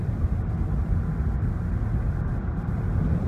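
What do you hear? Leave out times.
Toyota Sienna minivan heard from inside the cabin while accelerating: engine hum with tyre and road noise, growing steadily louder as it gathers speed.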